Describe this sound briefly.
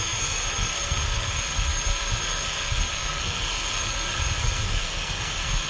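Steady drone of a cruise boat's engines with a thin high whine, over the rush of the bow wave breaking along the hull and an uneven low rumble.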